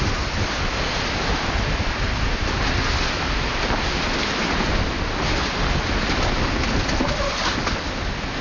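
Steady, loud rushing of wind buffeting the microphone, with a heavy low rumble, as a mountain bike descends a wet forest trail in heavy rain.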